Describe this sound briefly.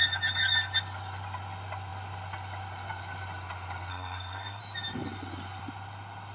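Heavy earthmoving machinery's diesel engine running steadily.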